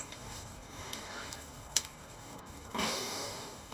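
Small clicks and light handling noises of metal parts on a Weasel starter motor being fitted together by hand, with one sharper click about two seconds in. A short rushing noise follows about a second later and fades away.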